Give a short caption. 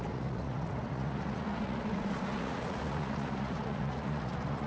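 In-car sound of a late model stock car's V8 engine running steadily at a low, even pitch.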